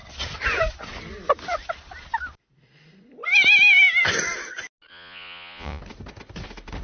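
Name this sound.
cat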